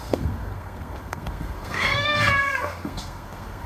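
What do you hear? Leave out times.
Two recorded cat meows from the LEGO Boost Frankie robot cat, played through the tablet's speaker.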